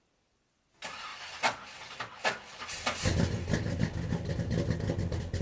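Small-block Chevy V8 with HEI ignition cranking on the starter for about two seconds, then catching and running. This is the test start after the HEI distributor's power feed was rewired.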